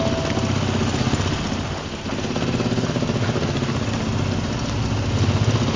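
A low, steady rumble with a fast fluttering pulse, like a motor running.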